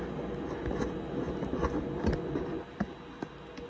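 A hand-held clear plastic culture tub being handled and tilted, giving a handful of light scattered clicks and taps over a steady low hum.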